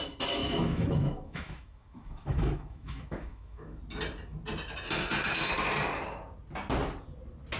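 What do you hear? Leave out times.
Dishes and cutlery clattering in a string of separate knocks.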